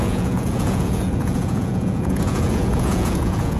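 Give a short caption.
City bus's diesel engine and turbocharger running under way, heard from inside the cabin.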